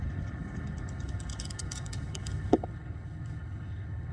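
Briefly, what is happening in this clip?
A slow-pitched softball struck by a Louisville Slugger Steven Lloyd slow-pitch bat.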